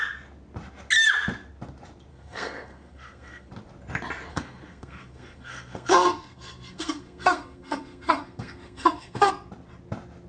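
Baby squealing twice in high-pitched bursts, then a run of short excited laughing vocalisations, with small splashes of bath water between them.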